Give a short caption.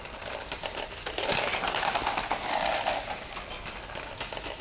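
K'nex toy kart running on a plastic K'nex track.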